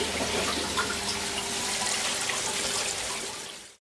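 Water trickling and splashing into an aquaponics fish tank, a steady flow with small drips, fading out just before the end.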